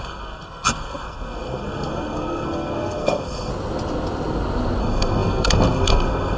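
Cabin noise inside a Kia Soul with a four-speed automatic as it moves off and picks up speed: the engine and road rumble grow steadily louder. A few sharp clicks come about five and a half seconds in.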